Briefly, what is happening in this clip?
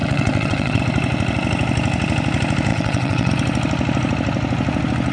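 Single-cylinder diesel engines of two-wheel walking tractors running steadily as they drag levelling boards through a flooded rice paddy.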